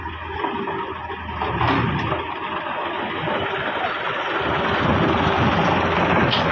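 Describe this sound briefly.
Diesel engines of a wheeled excavator and Massey Ferguson 260 tractors running together, with a few sharp clanks as the excavator works, loading soil into the tractor's trolley.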